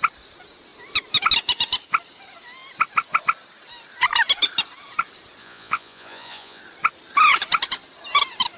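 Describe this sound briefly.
Common moorhen calling.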